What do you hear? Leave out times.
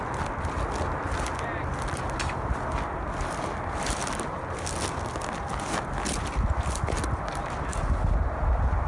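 Footsteps through dry desert brush, with twigs crackling and snapping and branches brushing past, scattered irregular clicks throughout.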